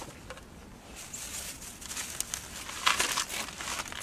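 Tissue paper in a shoebox crinkling and rustling as it is pulled back from the shoes, in short spells; the loudest comes about two and a half seconds in.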